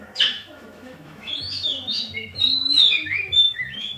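A short loud burst, then a sulphur-crested cockatoo singing a run of high whistled notes that step up and down, dropping lower towards the end.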